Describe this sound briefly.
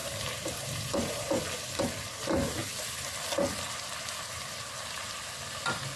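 Onion-tomato masala frying in oil in a pot with a faint sizzle while a silicone spatula stirs it, giving several short scraping knocks against the pot.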